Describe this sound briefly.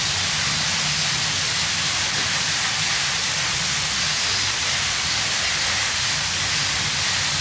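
Slender waterfall's thin veil of water falling and splashing, a steady rushing hiss.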